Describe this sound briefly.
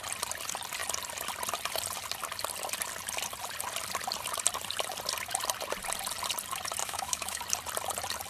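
Small forest stream splashing over rocks in a low cascade into a pool: a steady trickling and splashing of running water.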